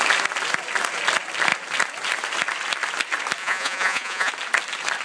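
Audience applauding: many people clapping their hands in a dense, steady round.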